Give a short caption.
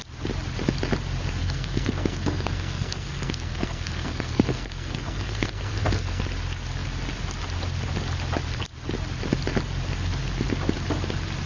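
Steady rainfall, with many close individual drops heard within an even rushing wash. The level briefly dips a few times.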